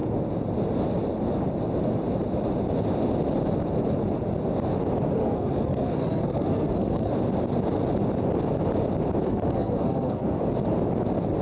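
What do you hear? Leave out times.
Steady wind rush on the microphone of a Honda CB400 Super Bold'or being ridden at speed, with the motorcycle's engine running underneath.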